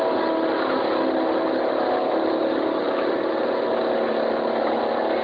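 Excavator engine running steadily, a constant hum with no change in pitch or loudness.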